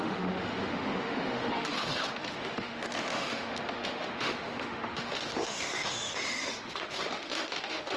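Riding noise from an e-bike: a steady rush of wind and tyre noise with irregular clicks and rattles throughout, and a brief squeak about five and a half seconds in.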